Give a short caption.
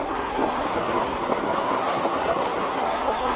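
Shallow, rocky stream flowing over stones: a steady rush of running water, with a few light clicks here and there.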